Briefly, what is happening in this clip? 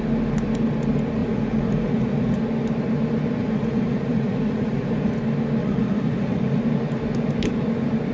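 Sparse small metallic clicks and ticks of a hook pick and tension wrench working the pin stacks inside an ASSA Ruko Flexcore high-security cylinder, over a steady low hum.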